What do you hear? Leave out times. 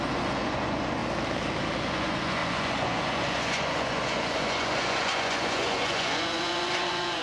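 Engines of tree-removal equipment running without a break: a steady drone, with engine notes that slide up and down in pitch as the load changes.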